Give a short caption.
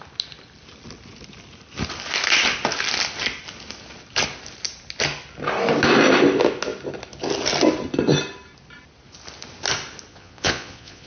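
Hands kneading and squeezing slime loaded with foam beads, glitter and tinsel: irregular bursts of sticky, crackly squishing.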